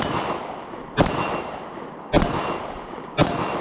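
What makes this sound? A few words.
pistol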